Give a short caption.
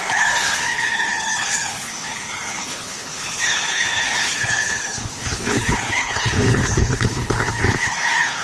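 Rooster crowing several times, one cock-a-doodle-doo after another.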